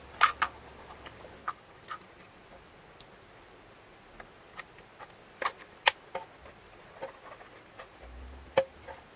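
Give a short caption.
Scattered light clicks and taps of plastic as the router's housing and its strip antennas and cable are handled and fitted in place, a few sharper clicks among them.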